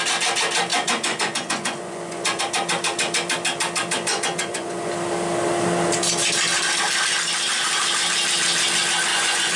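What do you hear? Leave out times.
Wood lathe spinning a walnut log while a gouge roughs it down: a steady motor hum under the rasping hiss of the cut.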